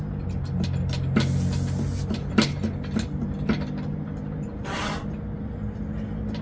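Metal dip station clicking and knocking as it rocks on uneven ground under a man doing slow dips, with a few sharp breaths between reps. A steady low hum runs underneath.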